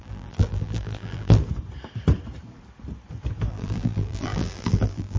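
Irregular knocks, taps and rubbing as hands tug at a car's plastic pillar trim and fabric headliner, mixed with handling noise from the hand-held phone. The loudest knock comes about one and a half seconds in.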